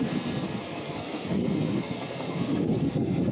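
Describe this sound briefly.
Container freight train hauled by an EF65 electric locomotive passing close by.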